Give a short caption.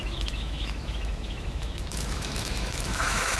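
A pile of dry leaves being lit and catching fire, rustling and crackling.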